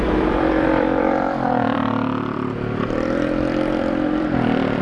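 Motorcycle engine running while riding in slow traffic, its note rising and falling with the throttle, over a low rumble of wind and road noise.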